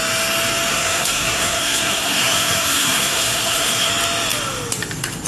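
Mini battery-powered desktop vacuum cleaner (LotCow table dust sweeper) running, a steady high whine over the rush of air, with a few sharp clicks. Its motor winds down, falling in pitch, after about four and a half seconds.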